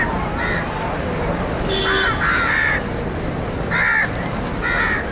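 Crows cawing: about six short, separate caws, over steady background noise.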